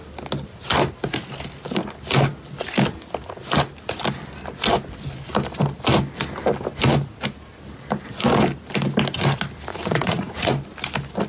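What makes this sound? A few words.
slime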